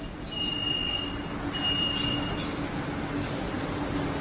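Metro door-closing warning beeping: a high steady tone in pulses about a second long, twice in quick succession, stopping about halfway through. Under it runs the steady hum of the subway car.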